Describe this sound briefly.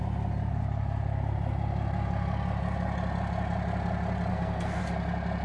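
Pickup truck engine idling steadily, a low, even hum.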